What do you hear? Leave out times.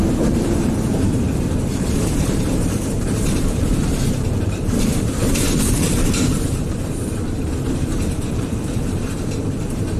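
Inside a MAZ-103 city bus under way: steady engine and road rumble, the engine note drifting up and down with speed.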